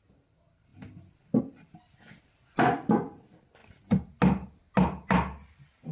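Hammer striking nails into the boards of a wooden box, about nine irregular blows, several falling in quick pairs.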